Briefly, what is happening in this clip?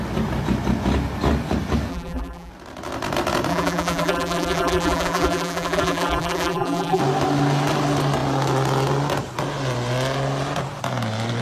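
Truck engine running.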